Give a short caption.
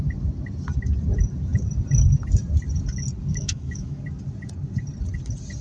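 Low rumble of a car's engine and tyres heard from inside the cabin.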